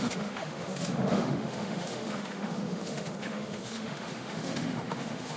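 Pool water sloshing and splashing with a steady rush of wind on the microphone.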